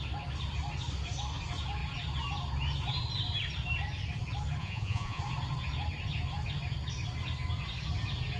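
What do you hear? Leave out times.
Birds calling: a run of quick, repeated chirps with sharper, higher calls now and then, over a steady low rumble.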